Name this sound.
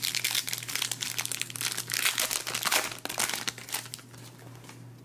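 foil wrapper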